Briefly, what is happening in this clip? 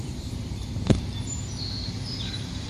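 Steady low mechanical hum in the background.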